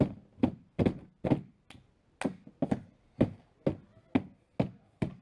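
Hands slapping down again and again on a cardboard box, in a steady run of sharp thumps about two a second, stopping shortly before the end.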